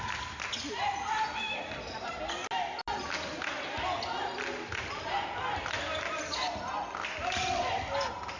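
Basketball being dribbled on a gym floor, its bounces echoing in a large hall, with players' voices calling out throughout. The sound drops out briefly about two and a half seconds in.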